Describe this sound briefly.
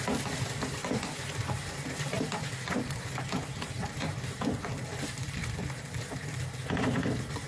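Chicken pieces in tomato sauce sizzling and simmering in a stone-coated wok, with a steady frying hiss. A spatula stirs the food and knocks against the pan now and then, with a few louder clatters.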